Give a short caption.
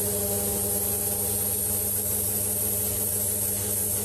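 A small gravity-feed spray gun hissing steadily as it lays the first colour coat of blue paint, over a steady motor hum.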